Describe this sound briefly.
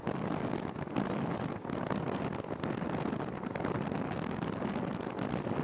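Steady wind rush buffeting a handlebar-mounted camera's microphone on a moving bicycle, with no pauses.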